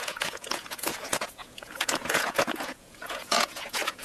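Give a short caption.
Crinkling of plastic toy packaging and clicks of small plastic doll accessories being handled and set down. The sounds come in scattered bursts.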